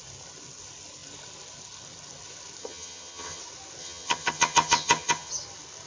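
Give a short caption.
A pot of sweet potato leaves (matembele) and fish sizzling steadily as it cooks, with a spoon clinking and scraping against the metal pot now and then as it is stirred.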